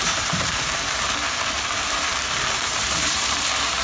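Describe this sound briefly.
Chicken pieces sizzling steadily in hot ghee and oil in a pan, with a couple of light clicks as a slotted spoon lifts pieces out.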